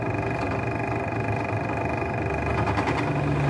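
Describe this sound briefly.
Bench drill press motor running with a steady whine while its cutter notches valve recesses into a motorcycle piston clamped in a cross-slide vise.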